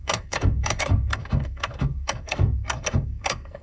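A string of irregular clicks and light clunks, pausing a little past halfway, as the key is turned to try to start a 2002 Honda Civic Type R's K20 engine that has been killed by concrete: it does not start.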